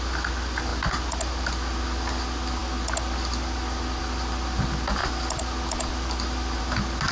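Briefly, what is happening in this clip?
Computer keyboard keys and mouse buttons clicking as Blender shortcuts are pressed: scattered single clicks.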